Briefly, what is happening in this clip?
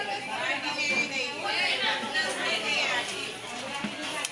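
Background chatter of several people talking at once, with overlapping voices and no single clear speaker.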